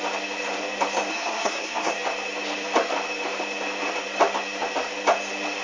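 Hoover Dynamic front-loading washing machine tumbling laundry in its rinse water: the drum motor hums steadily while wet clothes slosh and drop with irregular splashes and soft knocks.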